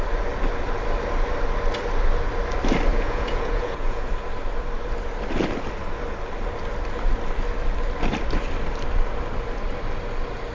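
Wind rushing over the microphone while riding a bicycle: a steady, loud rumble, with a few short knocks.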